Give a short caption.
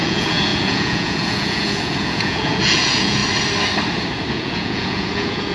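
A long Canadian Pacific freight train's cars rolling slowly past in a steady rumble.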